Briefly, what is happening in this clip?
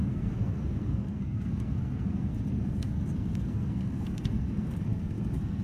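Steady low rumble and rushing air of a Boeing 787-9's economy cabin in flight.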